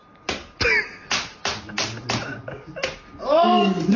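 Rhythmic hand claps and slaps, about three a second, from two people playing a hand-clapping game. About three and a half seconds in, a loud vocal cry cuts in and is the loudest sound.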